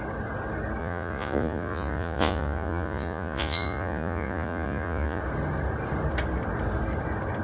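Four light, sharp metallic clinks of metal tools or engine parts being handled during timing-belt removal, between about one and a half and three and a half seconds in, the last one ringing briefly, over a steady low background noise.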